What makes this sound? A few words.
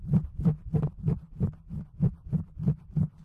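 mic scratching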